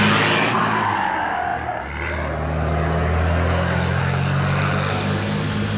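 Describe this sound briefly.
Scania 112 HW diesel truck with a straight-through exhaust and Master Power turbo driving past and pulling away, its engine running under load.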